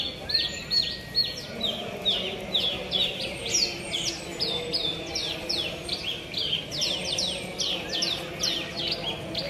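Several caged Javan bushlarks (branjangan) singing at once in a contest: a dense, unbroken stream of short, high, falling notes, several a second and overlapping. A faint murmur of crowd voices lies underneath.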